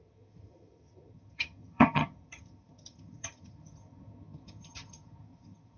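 A run of small, irregular clicks and light knocks, about nine in all, as small hard objects are handled in a small room. The loudest is a double tap about one and a half seconds in.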